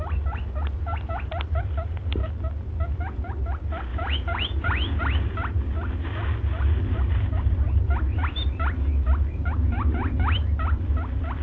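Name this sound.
small animal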